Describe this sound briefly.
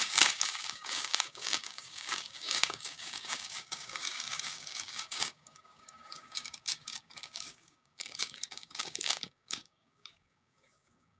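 Plastic bubble wrap crinkling and tearing as it is slit with a knife and pulled open by hand, a dense run of crackles and rips with several louder tears.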